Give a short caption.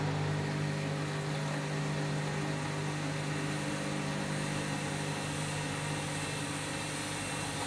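Candy Grand'O Vita 7 kg front-loading washing machine with an overloaded drum, its motor and drain pump humming steadily as the drum turns faster toward the spin.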